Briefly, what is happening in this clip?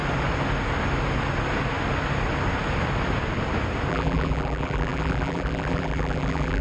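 Yamaha Fazer motorcycle engine running at speed under heavy wind and road noise.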